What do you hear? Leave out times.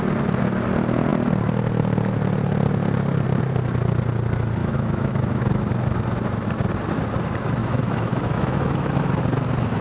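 Motorbike engine running steadily while riding through traffic, with wind buffeting the microphone.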